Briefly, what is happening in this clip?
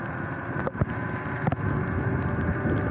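Sur-Ron electric dirt bike under way on wet pavement.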